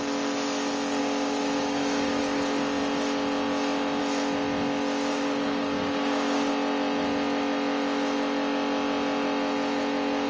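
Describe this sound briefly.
Pressure washer (water blaster) running continuously, a steady hum with the hiss of water spraying onto a car's body.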